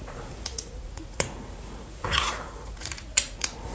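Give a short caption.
Small plastic LEGO pieces clicking and clattering as they are handled and pressed together, in irregular sharp clicks.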